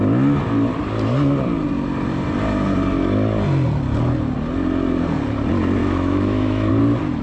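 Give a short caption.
Yamaha WR450F's single-cylinder four-stroke engine being ridden on dirt trails.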